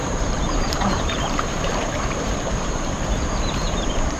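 Floodwater swirling and sloshing around a person wading while hauling a cast net in by hand, with a steady rushing noise and a low rumble underneath. A few faint high chirps sound about a second in and again near the end.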